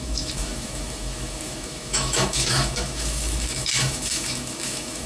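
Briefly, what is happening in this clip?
Metal kitchen tongs clicking and tapping against an electric grill plate as beef skewers are turned. The taps are scattered.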